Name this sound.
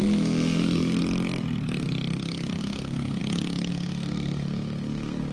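vehicle engine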